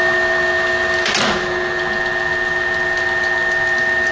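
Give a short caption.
Drill press driving a nine-spindle multiple-spindle drilling head at its slowest speed, a steady whine in several pitches as the nine bits drill through hard plastic.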